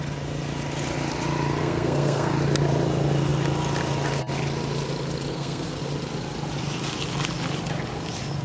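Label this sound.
engine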